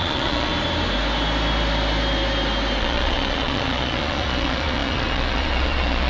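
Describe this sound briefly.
Steady mechanical running noise from the dyno cell.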